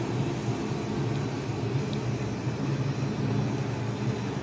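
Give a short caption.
Steady low mechanical hum, such as a fan or air cooler running.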